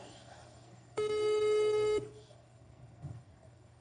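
Outgoing phone call ringing over a mobile phone's speakerphone: a single steady one-second beep of the ringback tone, meaning the call is ringing and has not been answered.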